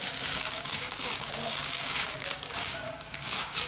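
Plastic wrapping of a squishy toy crinkling as it is handled, an irregular run of crackles.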